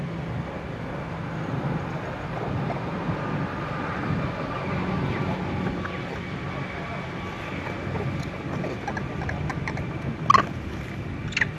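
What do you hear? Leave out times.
Steady low outdoor rumble of background noise.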